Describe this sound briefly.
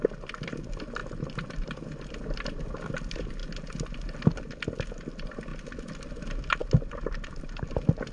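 Water heard through an underwater camera housing.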